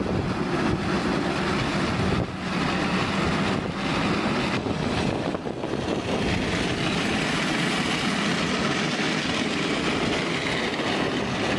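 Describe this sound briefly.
A car's exhaust pipe and underside dragging along the road as it drives, metal scraping on asphalt in a steady grinding noise with scattered clicks.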